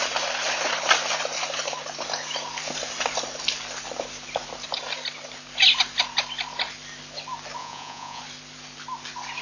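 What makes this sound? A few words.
zebra hooves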